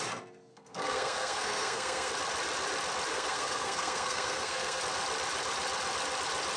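Riding lawn tractor engine being cranked by its electric starter: a brief burst, then steady cranking from about a second in with an even chugging pulse, the engine not catching. The carburetor has just been cleaned out and the engine will not start.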